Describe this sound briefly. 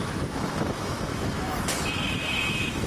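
Steady city traffic heard from a moving vehicle: a constant low engine and road rumble.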